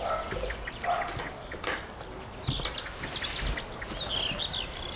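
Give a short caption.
Birds chirping and singing in short gliding phrases.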